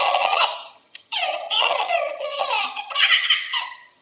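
A baby laughing in repeated high-pitched bursts of giggles, with a short break about a second in.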